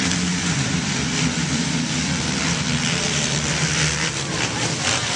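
Engines of a pack of racing ATVs running together at the starting line before the heat: a loud, steady drone with small shifts in pitch.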